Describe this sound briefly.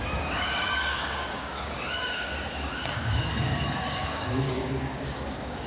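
Volleyball rally in a large echoing gym: the ball is struck and hits the floor, among players and spectators shouting and cheering.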